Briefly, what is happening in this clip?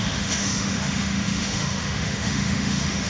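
Brief high-pitched squeaks from a baby macaque, a few times.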